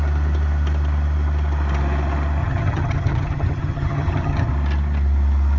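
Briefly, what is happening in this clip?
Bobcat 430 mini excavator's diesel engine running steadily as the machine travels over gravel on its tracks.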